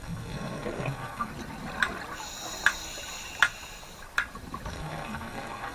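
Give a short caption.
Underwater sound of a scuba diver breathing through a regulator: low bubbly exhalations alternate with hissing inhalations, two full breaths.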